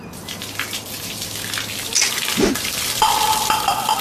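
Garden hose spraying water, a hiss that grows louder, with sharp spatters and clicks from about halfway in as the water hits the surfaces.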